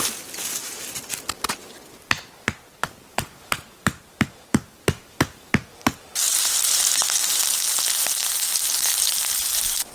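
A tarp stake being hammered into the ground: about a dozen sharp, evenly spaced knocks, about three a second. About six seconds in they stop and meat sizzles steadily in a hot pan until near the end.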